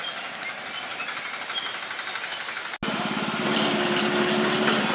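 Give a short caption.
Small engine of a 7¼-inch gauge miniature railway locomotive running with a steady hum.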